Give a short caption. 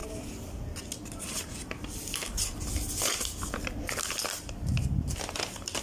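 Folded paper gift bags being handled.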